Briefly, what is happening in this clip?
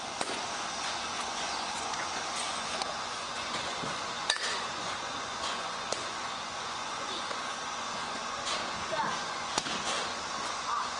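Batting-cage ambience: a steady noisy background with voices, broken by about six sharp cracks spread through.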